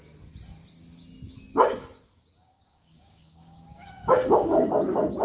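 German Shepherd puppy barking: one short bark about two seconds in, then a quick string of barks near the end.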